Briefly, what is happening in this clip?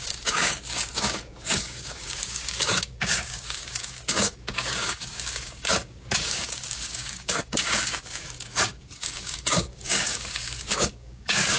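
Hands pressing, stretching and poking a thick, airy snow-fizz and cloud-cream slime, giving irregular bursts of soft, crunchy, sizzly crackling with each press.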